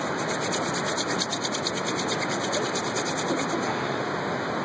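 Wooden hand-drill spindle spun fast between the palms, its tip grinding in the notched wooden hearth board: a steady dry rubbing with a quick, even pulse from the strokes. This is friction fire-lighting, building heat toward an ember.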